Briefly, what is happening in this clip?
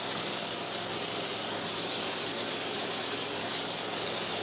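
Texture hopper spray gun spraying ceiling texture: a continuous hiss of air and spray over the steady hum of the air compressor that feeds it.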